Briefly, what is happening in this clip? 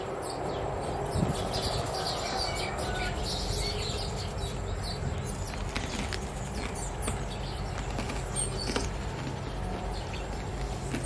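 Garden ambience with birds chirping now and then over a steady background noise.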